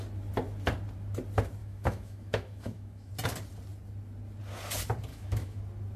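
Knife chopping on a cutting board in a pizza kitchen: about a dozen sharp, irregular strikes with a short lull near the middle, over a steady low hum.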